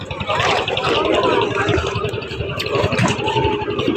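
Indistinct voices of people nearby over a running engine, with a fast, even ticking in the first half.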